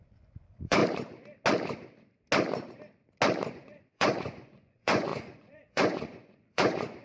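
Eight single shots from an AR-15-style rifle, fired at an even pace a little under a second apart and starting about half a second in, each shot followed by a short echoing tail.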